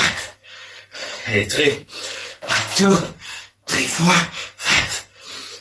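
A man gasping and breathing hard, in loud breaths about once a second, several of them voiced: the exhaustion of a long unbroken set of burpees.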